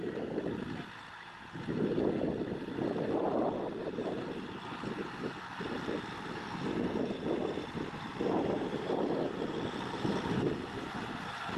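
Kubota M6040SU tractor's diesel engine running under load while it pulls a rotary cultivator through dry soil, the tiller's churning mixed in. The sound swells and falls in uneven surges, with a short dip about a second in.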